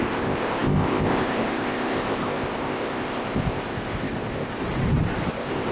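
Sea rushing and breaking along the hull of a Viking longship replica under sail in rough water, with wind buffeting the microphone: a steady rush of water and wind.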